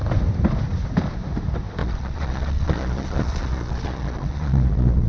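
Wind buffeting the microphone over a loud low rush, broken by frequent irregular knocks and slaps as a windsurf board runs over choppy water.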